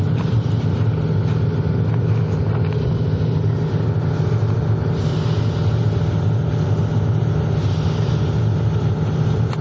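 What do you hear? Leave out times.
Link-Belt hydraulic excavator's diesel engine running steadily, a constant low drone.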